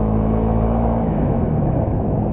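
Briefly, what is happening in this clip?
Motorcycle engine running as the bike rides along, its revs climbing and dropping back several times as it accelerates and shifts gear.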